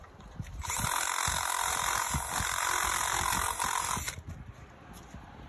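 Cordless drill running under load for about three seconds, enlarging a bolt hole for a seat-belt mount on the go-kart.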